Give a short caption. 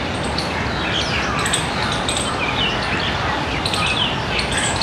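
Outdoor ambience: a steady hiss with scattered short, high chirps and tweets of small birds.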